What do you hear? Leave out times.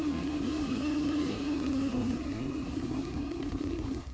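Motorcycle engine running at a steady road speed.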